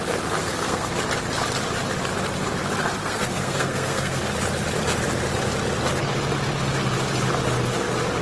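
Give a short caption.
Engines of off-road 4x4 SUVs running as they drive along a muddy track.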